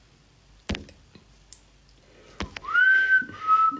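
A man whistling a short phrase through pursed lips near the end: a note that slides up and holds, then two slightly lower notes. Two sharp clicks come before it.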